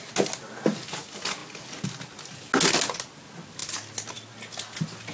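Scattered light clicks and rustling handling noises, with one louder rustling burst about two and a half seconds in.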